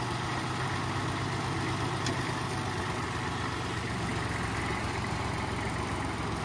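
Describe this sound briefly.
Kubota GB200 compact tractor's diesel engine running steadily while it drives a rear-mounted PTO mulcher cutting tall green manure.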